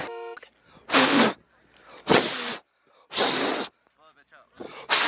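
Four short puffs of breath blown right against the camera's microphone, about a second apart, to clear ice from the lens.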